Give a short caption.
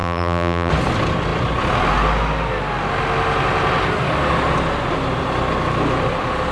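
Heavy diesel machinery running steadily, its pitch rising and falling several times as it works.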